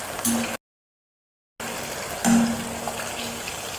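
Thattu vadai (small flat rice-flour crackers) frying in hot oil in a kadai, a steady sizzle, broken by about a second of dead silence near the start. About two and a half seconds in there is one sharp knock with a brief ring as the wire skimmer lifting them out strikes the pan.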